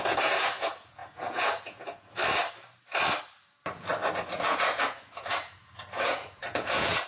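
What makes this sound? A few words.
scraping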